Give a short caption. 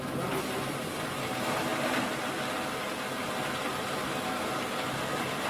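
Electric belt-driven chili grinding machine running steadily, milling whole dried red chilies fed into its hopper into a coarse grind.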